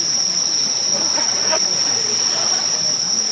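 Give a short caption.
Insects singing in a steady, high-pitched chorus: one continuous note without breaks.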